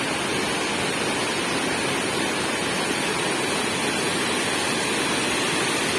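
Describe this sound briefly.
Floodwater rushing through a dam's open spillway gates and churning over the rocks below, a loud, steady rush of water.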